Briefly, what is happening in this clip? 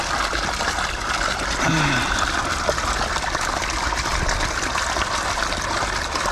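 Water pouring steadily over rocks into a small backyard pond from its waterfall, an unbroken splashing and trickling.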